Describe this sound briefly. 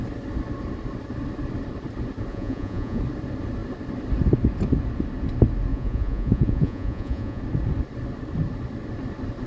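Engine and road noise of a car in slow city traffic, heard from inside its cabin: a steady low rumble with a faint steady whine.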